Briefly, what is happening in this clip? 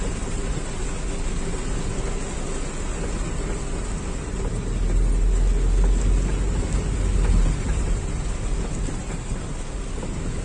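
Heavy rain falling on a car's roof and windscreen, heard from inside the car as a steady hiss.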